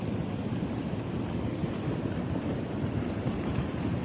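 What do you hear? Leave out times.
Hot volcanic mudflow (lahar) from Semeru surging over boulders: a loud, steady rushing noise.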